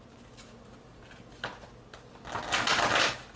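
A deck of divination cards being shuffled by hand: a quiet stretch, then a quick run of papery flicks about two seconds in, lasting about a second.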